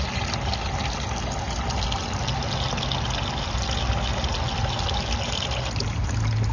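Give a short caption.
Bird-bath fountain running: water from a bell-shaped spray nozzle splashing and trickling steadily back into a shallow basin of rocks.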